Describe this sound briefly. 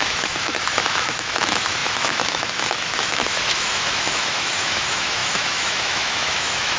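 Heavy rain falling.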